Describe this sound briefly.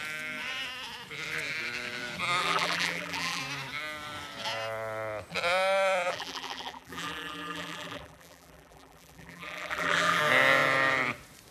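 A flock of Zwartbles sheep bleating, call after call. The bleats overlap and vary from deep to higher-pitched, with only brief lulls between them.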